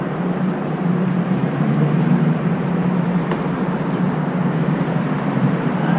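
A steady low engine hum with traffic noise, and two faint ticks near the middle.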